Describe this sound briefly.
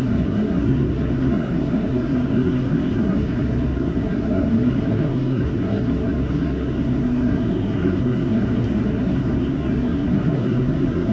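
Boeing 757-200 jet engines and airflow heard inside the passenger cabin: a loud, steady drone with a low rumble and a few constant hum tones, unchanging in pitch as the engines hold steady thrust in flight.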